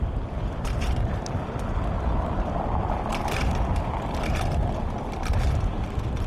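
Riding a bicycle: steady low wind rumble on the microphone, with a few sharp scattered clicks and rattles from the bike.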